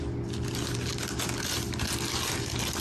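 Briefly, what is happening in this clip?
Clear plastic zip-top bag crinkling as hands handle and open it: a run of irregular crackles.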